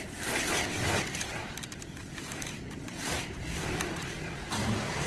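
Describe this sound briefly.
Dymo 1750 embossing label maker clicking and scraping as letters are dialled on its wheel and pressed into the plastic tape.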